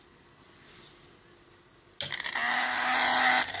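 Small DC motor starting suddenly about halfway through and whirring steadily, driven by a 555-timer PWM circuit with its potentiometer turned to zero: the 555 cannot give a zero duty cycle, so the motor already runs at very low power.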